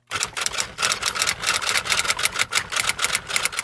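A rapid, even run of sharp clicks, about seven a second, that stops suddenly near the end.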